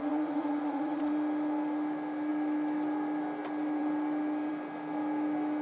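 Electric motors of motorized roller blinds and a projection screen running as they retract, a steady hum. A single short click comes about three and a half seconds in.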